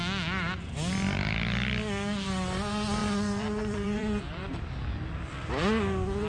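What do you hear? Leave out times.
Motocross bike engines revving on a dirt track, the pitch repeatedly climbing, holding and dropping off as the throttle is worked.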